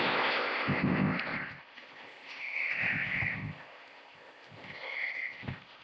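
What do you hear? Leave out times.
Small sea waves washing in over shore rocks and draining back.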